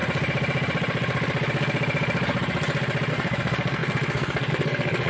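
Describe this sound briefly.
Small inboard engine of a motorized outrigger boat (bangka) running steadily under way, loud and even with a fast, regular pulse.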